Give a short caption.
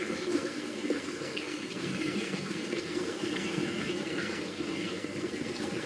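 Steady running, trickling water from an aquarium's filtration.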